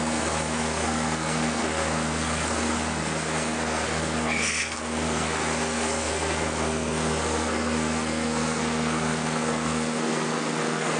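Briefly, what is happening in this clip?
Motorboat engine running steadily under way, over the rush of water churned up along the hull and in the wake, with brief splashes now and then.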